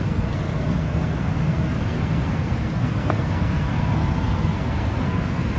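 Low, steady rumble of a large cruise ship passing close by, mixed with wind noise on the microphone. A faint, thin high tone sounds from about three seconds in.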